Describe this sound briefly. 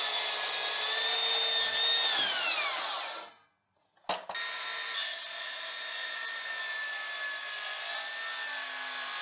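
Makita HS011G 40V Max XGT cordless circular saw cutting through a 4x4 timber post in one pass, a steady high whine over the rasp of the blade in the wood.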